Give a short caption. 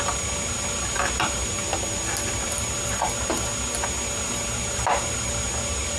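A handful of light, scattered metallic clicks and taps as a precision Phillips screwdriver tightens the small screws of a MacBook Pro's RAM cover.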